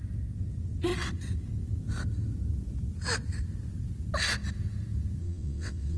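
A frightened woman gasping for breath, about one sharp gasp each second, five in all, over a low steady rumble.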